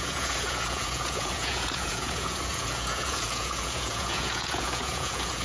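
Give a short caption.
Steady mechanical hum with running water from a koi pond's pump and inflow. A few short, sharp splashes and slurps come from koi taking floating pellets at the surface.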